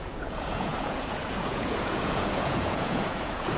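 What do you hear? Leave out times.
Small waves breaking and washing up a sandy beach in shallow water.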